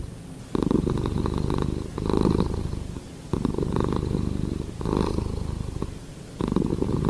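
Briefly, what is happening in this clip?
A domestic cat purring steadily.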